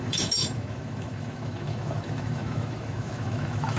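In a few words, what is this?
frying pan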